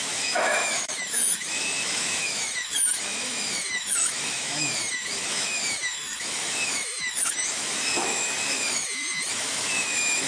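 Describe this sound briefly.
High-speed dental handpiece with water spray cutting an abutment tooth on a training model: a high-pitched whine that dips in pitch again and again as the bur bites and recovers, over a steady hiss.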